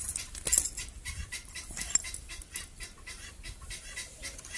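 Scraping, crackling and light clicks of a clay kesra griddle being shifted by hand on stones and gravelly dirt, with a few sharper ticks.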